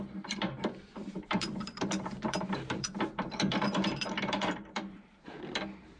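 Rapid, irregular metallic clicking and rattling of a tractor PTO driveshaft as its yoke is twisted back and forth and worked onto the rotary tiller's splined input shaft. The clicks are densest for about five seconds and then thin out.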